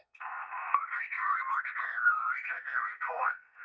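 A man's voice received over amateur radio and heard through the transceiver's speaker: thin, narrow-band radio audio that starts just under half a second in after a brief gap, with a short dip near the end.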